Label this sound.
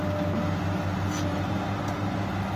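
excavator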